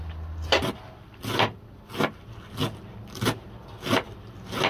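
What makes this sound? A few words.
knife chopping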